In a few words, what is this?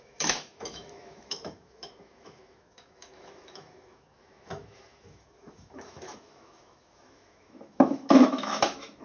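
hand file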